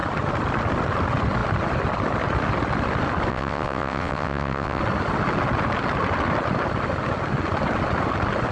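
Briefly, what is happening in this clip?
Steady wind rush over a 150cc Yamaha motorcycle's engine running at cruising speed, about 90 km/h with the revs held near 6,000 rpm.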